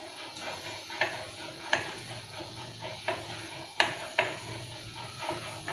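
Chopsticks stirring and lifting instant noodles in a metal pot of simmering liquid, knocking sharply against the pot about five times.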